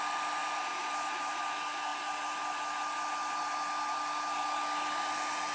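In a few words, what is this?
hair dryer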